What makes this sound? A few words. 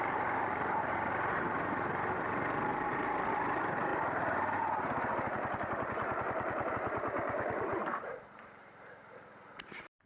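motorcycle engine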